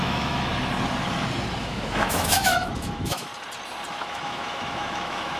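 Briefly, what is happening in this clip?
2002 International 4300 truck's International DT466 inline-six turbo diesel running steadily.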